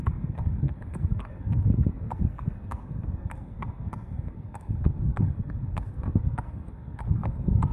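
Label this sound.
horse hooves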